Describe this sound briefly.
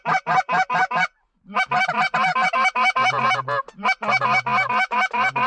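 Canada goose honking and clucking in rapid, even runs broken by short pauses.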